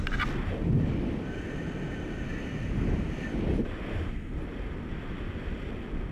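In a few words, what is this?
wind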